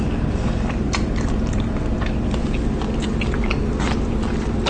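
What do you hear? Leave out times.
A person chewing a mouthful of poke bowl (raw fish, octopus and salad greens) up close, with many small wet clicks from the mouth, over a faint steady low hum.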